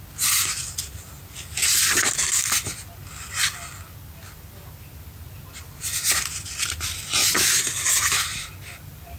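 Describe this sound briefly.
Pages of a paperback picture book being handled and turned, with dry paper rustling coming in several separate bouts and a few sharp crinkles and ticks in between.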